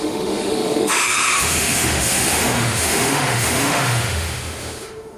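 Motorcycle engine cranked on the starter; it catches about half a second in and starts at once, revs up and down several times, and then stops near the end. Starting straight away like this shows healthy ignition, here on the original ignition coils fitted with new spark plug caps.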